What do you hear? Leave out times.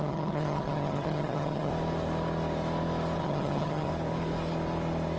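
ATV engine running under way, heard close up from the rider's seat.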